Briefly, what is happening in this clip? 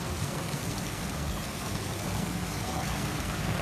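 Heavy rain pouring down onto asphalt pavement, a steady dense hiss of a downpour.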